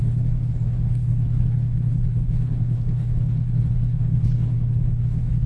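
Steady low hum in the background, with a couple of faint clicks about half a second and a second in.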